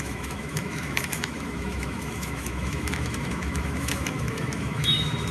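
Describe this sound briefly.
Light plastic clicks of a 3x3 Rubik's cube's layers being twisted by hand, coming irregularly, over a steady low background rumble.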